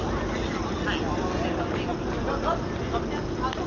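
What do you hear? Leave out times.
Outdoor crowd chatter over a steady low hum.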